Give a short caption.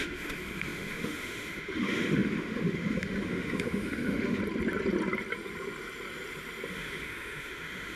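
Scuba diver breathing through a regulator underwater.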